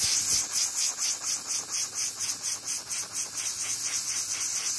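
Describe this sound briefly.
Compressed air at about 135 psi hissing loudly from a hand-held air blow gun, blasting against a fabric car headliner, with a fast flutter in the hiss.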